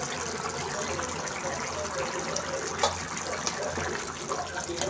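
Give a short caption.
Mixed-vegetable curry gravy bubbling at a simmer in a pan, a faint steady bubbling with small pops.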